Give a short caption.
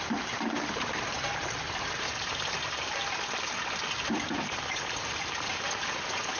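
Water running steadily from a hose onto a bamboo-slat floor.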